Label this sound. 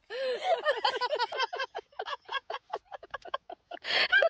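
laughter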